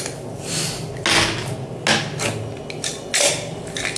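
Sharp clicks and crackles from the plastic screw cap of a small jar being twisted open and pulled off, with three louder clicks about a second apart.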